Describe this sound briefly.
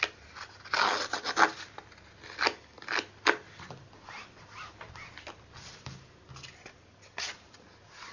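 A bladed edge-distressing tool scraped along the edge of a paper card in short, irregular rasping strokes, shaving and fraying the paper edge.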